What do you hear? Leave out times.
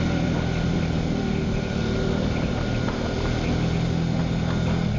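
TGB Blade 1000 quad's V-twin engine running under way, its pitch rising and falling with the throttle.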